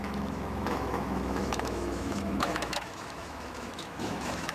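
Hands working a bulb socket and its wiring into the back of a plastic headlight housing, making several sharp plastic clicks and rubbing sounds. A low rumble runs underneath and fades about halfway through.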